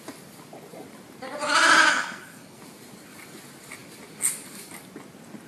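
A lamb bleats once, a single call of about a second, starting about a second in. A brief sharp click follows a few seconds later.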